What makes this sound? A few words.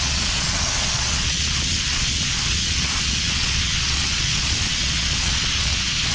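sandblaster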